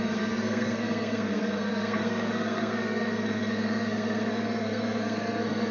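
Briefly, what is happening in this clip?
Case 1830 skid steer loader's diesel engine running steadily while it lifts a heavy crate on its forks.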